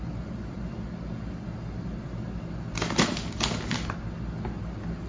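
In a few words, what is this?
plastic bag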